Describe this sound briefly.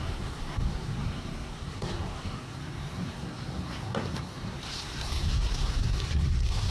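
Fish pieces sizzling in hot oil on a large iron tawa, with a metal slotted spatula clicking and scraping against the pan a few times.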